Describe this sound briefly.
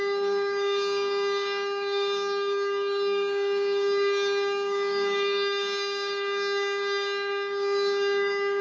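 Federal Signal STL-10 electromechanical warning siren sounding a steady tone at full speed during a test. The pitch holds level and does not rise or fall.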